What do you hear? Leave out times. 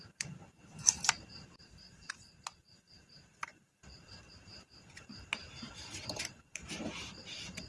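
Paper handling for a journal spread: sheets and cut-out paper pieces rustling and rubbing on a kraft-paper page, with scattered light clicks and taps from tweezers and a clear plastic storage box.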